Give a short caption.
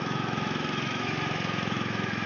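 BRRI hydrotiller's small air-cooled engine running steadily while the paddy tiller works through puddled mud, with a steady high whine over the engine hum.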